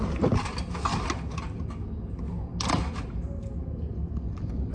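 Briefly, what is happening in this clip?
Handling noise from a smartphone being gripped and set up right against its microphone: a flurry of rustles, taps and clicks.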